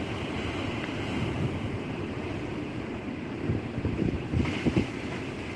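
Sea waves washing steadily, with wind gusting on the microphone in a low rumble; the wash swells briefly near the end.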